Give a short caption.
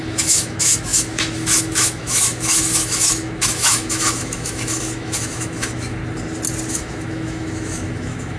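Quick runs of scratchy rubbing strokes on the metal housing of a dusty ASIC miner as the dust is cleaned out of it, over a steady low hum.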